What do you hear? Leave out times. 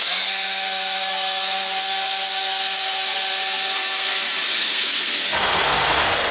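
Jigsaw cutting a wooden board along a pencilled curve: a few faint handling clicks.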